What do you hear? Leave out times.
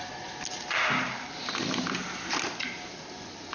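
A ceramic tile being picked up and moved about on the bed of a tile-cutting wet saw: irregular light clicks, taps and scrapes.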